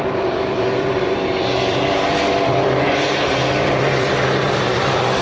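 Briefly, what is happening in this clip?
Formula Offroad buggy's engine running hard at steady high revs as it skims across water, over the heavy hiss of spray thrown up by its tyres.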